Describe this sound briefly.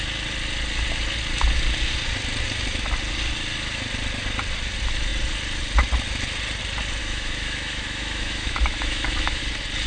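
KTM 690 Enduro R's single-cylinder engine running at low speed along a dirt lane, with scattered clicks and rattles from the bike over the rough track.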